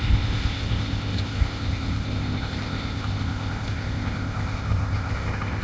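Diesel engine of heavy earthmoving machinery running steadily, mostly low in pitch.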